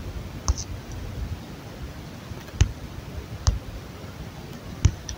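Sparse sharp taps on a phone's on-screen keyboard: a faint click about a second in, then three louder clicks spaced roughly a second apart, against near silence.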